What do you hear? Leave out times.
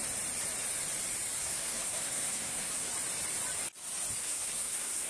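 Loud, steady rush of a tall waterfall plunging into a pool close by, thick with spray.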